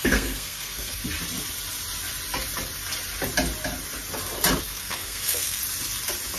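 Salmon and onion sizzling in a frying pan while a wooden spoon stirs them, with a short knock or scrape of the spoon against the pan about once a second over a steady hiss.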